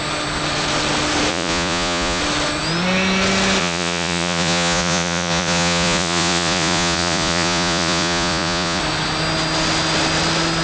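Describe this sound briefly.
Onboard sound of a Skywalker X5 model flying wing in flight: its electric motor and propeller give a steady hum over wind rush.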